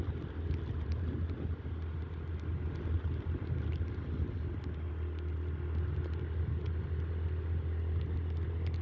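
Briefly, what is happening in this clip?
Motorbike engine running while riding, with road and wind noise.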